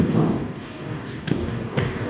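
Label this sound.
chess pieces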